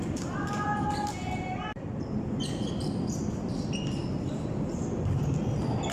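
Volleyball rally on an indoor court: sharp ball hits and short shoe squeaks, then voices shouting loudly near the end.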